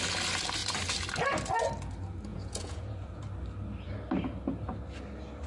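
Uncooked white rice poured into a pot of boiling peas and coconut milk, a rushing hiss that stops about one and a half seconds in, ending with two short squeaky sounds. After that the pot boils quietly, with a few faint knocks.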